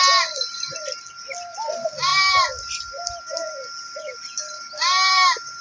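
A goat bleating three times: loud, quavering calls about half a second each, roughly two and a half seconds apart.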